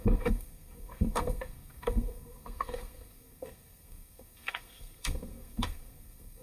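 Hands handling multimeter test leads and an alligator clip on a guitar's control pots and body: irregular clicks and taps with several dull knocks.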